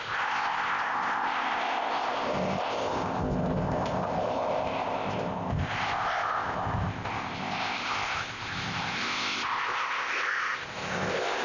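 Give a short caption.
Subaru WRX STI's turbocharged flat-four boxer engine revving hard, the pitch climbing and dropping again and again through the gears as the car is drifted on gravel, with tyres scrabbling and stones spraying.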